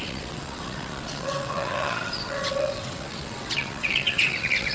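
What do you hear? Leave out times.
Yellow-vented bulbul chirping and chattering in quick, bubbly phrases, coming in three long bouts with quieter gaps between them, over a steady high hiss.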